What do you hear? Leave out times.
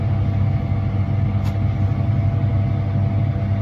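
A steady low mechanical hum with a constant pitched drone that never changes, with a few faint, light clicks over it.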